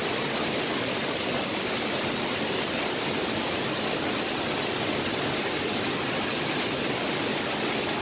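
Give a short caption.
A waterfall running full after recent rain: a steady, unbroken rush of pouring water, like thunder.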